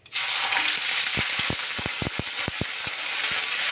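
Ginger-garlic paste dropped into hot mustard oil in a kadhai, bursting into a loud, steady sizzle the moment it hits the oil. Through the sizzle come quick sharp pops and clicks as the paste is stirred with a metal spatula.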